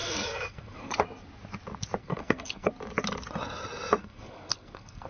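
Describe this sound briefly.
A wooden spoon knocking and scraping in stainless steel bowls and a pot while duck-bone stew is ladled, with liquid splashing and dripping.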